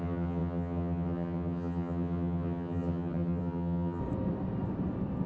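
Steady low rumble of a car on the road, heard from inside the cabin, with a single click at the very start.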